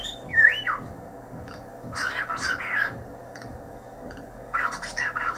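Cockatiel giving two quick rising whistles, the loudest sound, followed by two short bursts of thin, raspy, speech-like chatter, one in the middle and one near the end.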